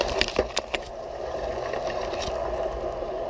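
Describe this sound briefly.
G scale model train running along its garden track, heard from a camera riding on the train: a steady hum of the motor and gearing with the wheels rumbling on the rails.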